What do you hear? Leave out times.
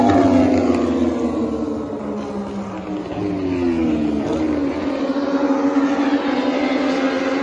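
Racing motorcycle engines at high revs going past on the circuit.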